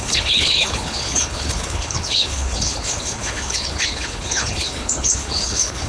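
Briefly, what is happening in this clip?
Small aviary birds, a mix of finches and softbills, chirping and calling: many short high chirps from several birds, bunched in busy spells, over a low rumble.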